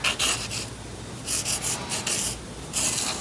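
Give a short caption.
Mechanical pencil sketching on thin cardboard: quick scratchy strokes in four bursts with short pauses between them.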